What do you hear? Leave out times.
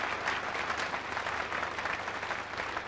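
A large concert-hall audience applauding.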